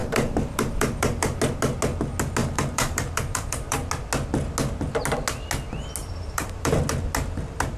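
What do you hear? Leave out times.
Mallet tapping a vinyl Screen Tight cap onto its track.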